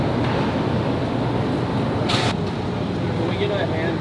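Steady background hum of a large building with faint voices, broken by a short rasping noise about two seconds in.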